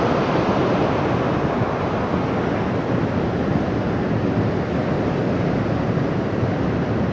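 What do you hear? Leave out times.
River in flood: a torrent of muddy water carrying mud, stones and sand, making a steady rushing noise.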